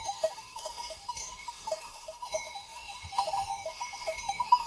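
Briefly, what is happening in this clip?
Bells on a grazing sheep flock clinking irregularly and continuously, the sound of the flock moving and feeding.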